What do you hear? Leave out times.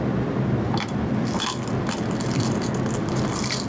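Small hard colour chips poured from a small steel cup into a plastic mixing cup.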